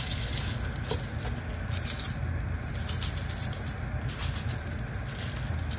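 Seasoned salt shaken from a shaker over raw chicken wings in an aluminum pan: faint, short rattling bursts of granules, repeated several times.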